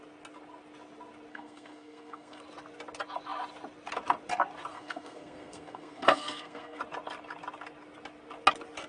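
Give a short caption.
Scattered small clicks and plastic clatters from hands handling a Janome sewing machine: turning its selector dial and threading it. The sounds come in short clusters with quiet between them, over a faint steady hum.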